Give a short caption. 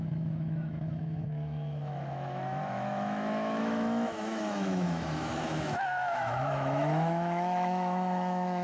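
Rally cars driven hard one after another on a tarmac hill road, engines revving up and dropping back again and again through gear changes and lifts for corners, with tyres squealing at times.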